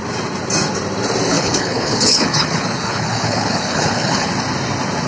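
Steady road-traffic rumble with the hum of passing vehicle engines. A few light clinks and rustles come from close by, about half a second in and again around two seconds in.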